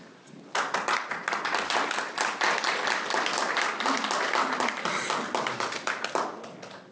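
A small audience clapping, starting suddenly about half a second in and dying away near the end.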